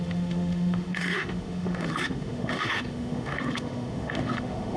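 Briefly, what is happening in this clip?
Eating and drinking sounds: chewing.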